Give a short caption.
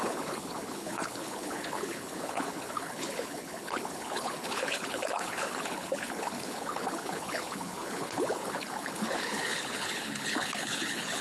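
Small waves lapping and splashing against the shore, with many short irregular splashes and clicks.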